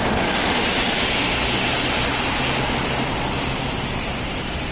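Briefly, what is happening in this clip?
Straight-piped 14-litre V8 of a Scania 143H tipper truck, a deep, loud exhaust rumble that grows heavier as the truck drives up and passes close by, among other road traffic.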